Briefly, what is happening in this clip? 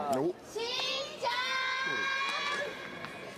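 Shouted cheering voices from a youth baseball bench or stands.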